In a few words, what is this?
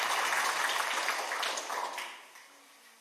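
applause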